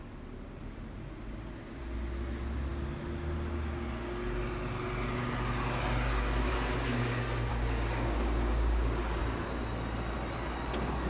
Tunnel, Zoetermeer
Traffic noise under tunnel